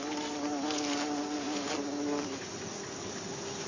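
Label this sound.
bees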